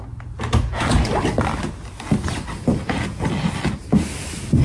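Footsteps and the clicks and knocks of a wooden front door being unlatched and swung open, with a sharper knock near the end.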